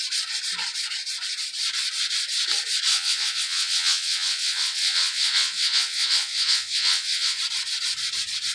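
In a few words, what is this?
sandpaper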